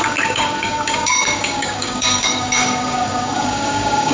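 A metal fork beating eggs in a ceramic bowl, clinking against the bowl about five times a second and stopping about two and a half seconds in. A short, louder noise comes near the end.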